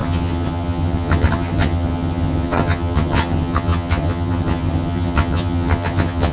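Keys being typed: a quick, irregular run of sharp clicks, consistent with a calculation being keyed in, over a low steady hum.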